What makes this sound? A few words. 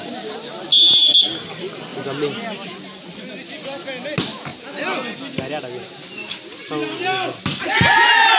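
whistle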